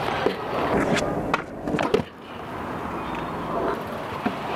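Stunt scooter's hard wheels rolling over skatepark concrete with a steady gritty roll, broken by sharp clacks of the scooter striking the ground: one about half a second in, one at a second and a half, and a quick pair just after two seconds.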